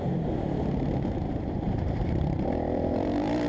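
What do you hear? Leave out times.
Motocross bike engine under hard riding, the revs climbing and dropping again and again as the rider accelerates, shifts and backs off around the dirt track.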